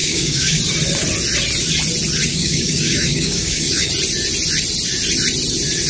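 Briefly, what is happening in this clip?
Insects calling outdoors.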